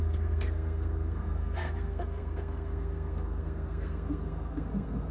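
Light-rail train running along the track, heard from on board: a steady low rumble with a steady hum and a few sharp clicks.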